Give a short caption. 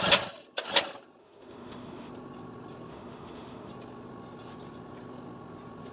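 Recoil pull-starter of a Baja 196 single-cylinder four-stroke mini bike engine yanked again and again, each pull a short loud burst, with the engine trying to start but not settling into a run. A quick run of rapid clicks comes in just before the pulls begin.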